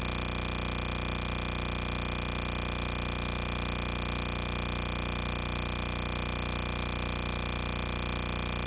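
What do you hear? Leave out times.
A steady, unchanging mechanical whirring noise with a faint regular pulse.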